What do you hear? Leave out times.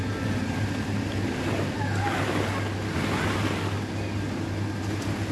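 Steady low hum and rushing air-like noise of an indoor ball-pit playground, constant throughout, with a few brief swishes.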